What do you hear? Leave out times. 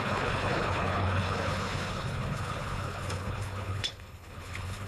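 Plastic cling wrap over a plate crinkling and crackling as a hand pulls it back.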